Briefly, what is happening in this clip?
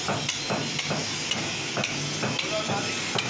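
A butcher's cleaver chopping through a goat carcass's ribs and spine on a wooden block.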